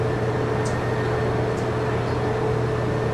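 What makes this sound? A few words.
machine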